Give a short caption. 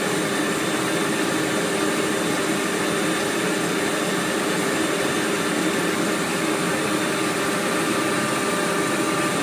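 Loud, steady mechanical drone of a running machine: an even rushing noise with several steady humming tones in it.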